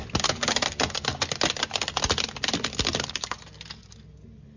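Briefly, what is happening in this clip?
A car tyre rolling over and crushing brittle plastic containers and packaging, which crack, crunch and snap apart in four separate spells of dense crackling, over the low rumble of the slowly moving car.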